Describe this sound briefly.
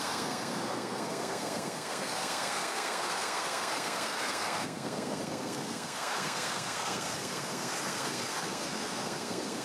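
Surf breaking and washing up the beach, a steady rushing noise, with wind buffeting the microphone.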